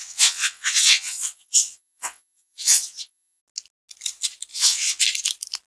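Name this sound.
plastic bag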